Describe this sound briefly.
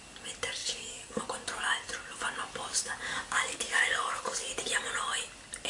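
A woman whispering in Italian, with many crisp, hissing 's' sounds.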